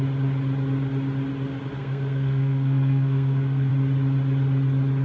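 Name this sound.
machinery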